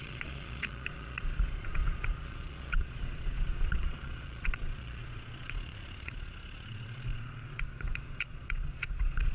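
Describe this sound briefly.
Polaris Sportsman 850 ATV's twin-cylinder engine running, its pitch rising and falling again and again as the throttle is opened and closed over rough ground.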